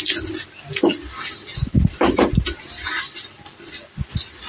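A hand kneading a damp mixture of soaked poha, grated vegetables and cornflour in a glass bowl, making faint squishing and soft crackling sounds, with a few louder ones about two seconds in.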